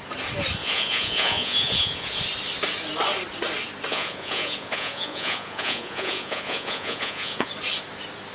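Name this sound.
scraping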